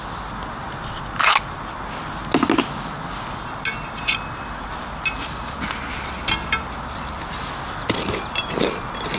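Small hand digging tools picking and scraping at soil, with scattered short clicks and scuffs: louder ones about one and a half and two and a half seconds in, and a few more near the end.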